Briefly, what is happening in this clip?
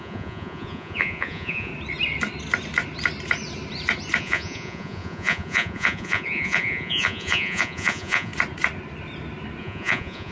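Cleaver chopping carrot slices into thin strips on a wooden cutting board.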